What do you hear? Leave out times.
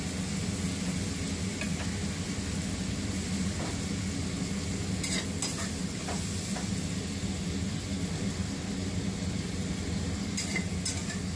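Sliced cucumber and pork belly sizzling as they are stir-fried in a wok, with a metal spatula scraping and clinking against the pan now and then. A steady low hum runs underneath.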